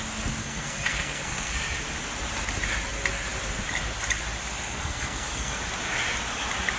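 Steady moving-along noise: wind buffeting the microphone over the hiss of tyres on a wet cycle path, with a few faint clicks.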